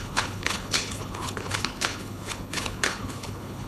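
A tarot deck being shuffled by hand: faint, irregular flicks and slaps of cards, a few a second.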